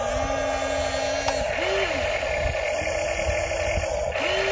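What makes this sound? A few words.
RC excavator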